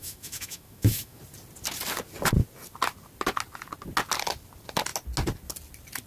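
Kraft wrapping paper and a paperback book being handled: paper rustling and crinkling in short irregular bursts, with a few light knocks as things are set down, loudest at the start and again near the end.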